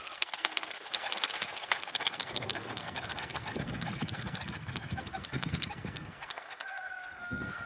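White Van tumbler pigeon taking off, its wings clattering in a quick run of claps that thin out as it climbs away. A thin high whistled tone sounds twice, near the start and near the end.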